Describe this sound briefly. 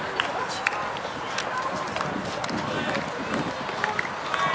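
Distant, high-pitched voices of players calling out across an open football field in short shouts.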